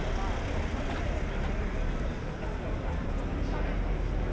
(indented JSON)
{
  "title": "Rue Philippe II, Uewerstad, Luxembourg - weekend ambience",
  "date": "2014-07-04 21:30:00",
  "description": "pedestrian area, Rue Philippe II, many teenagers are gathering here\n(Olympus LS5, Primo EM172)",
  "latitude": "49.61",
  "longitude": "6.13",
  "altitude": "303",
  "timezone": "Europe/Luxembourg"
}